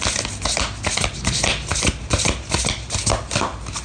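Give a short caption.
A deck of oracle cards being shuffled by hand.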